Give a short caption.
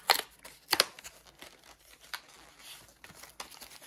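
Glico Bisco paperboard biscuit box being torn open along its perforated flap.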